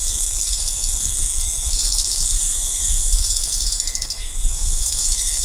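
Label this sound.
insects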